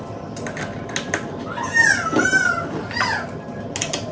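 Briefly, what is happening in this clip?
Small, scattered clicks and ticks of hand assembly of a metal-framed counter-height chair: a hand tool and fasteners being worked at the underside of the seat.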